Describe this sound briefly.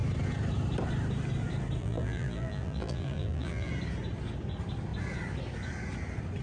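Crows cawing on and off, with scattered sharp knocks.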